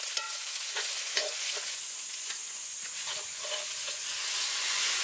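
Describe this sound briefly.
Food sizzling as it fries in a hot pan, with a utensil stirring and scraping against the pan in quick repeated strokes. The stirring comes in two spells, with a steady swelling sizzle between them.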